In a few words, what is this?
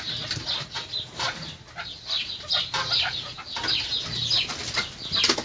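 partridge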